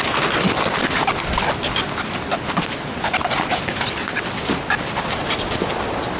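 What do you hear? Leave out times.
Camping gear being packed: rustling and flapping of nylon tent and stuff-sack fabric, with scattered knocks and the crunch of dry leaf litter underfoot.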